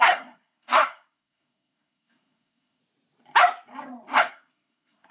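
Small dog barking: about six short, sharp barks, two close together early, then after a pause a quick run of three or four and a last one near the end.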